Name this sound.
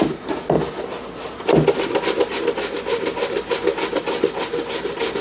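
shoe brush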